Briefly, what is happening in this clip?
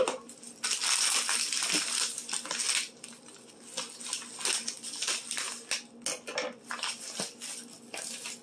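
Plastic and mesh produce bags crinkling as onions and potatoes are handled and set into plastic storage bins, with scattered light knocks of produce against the bins.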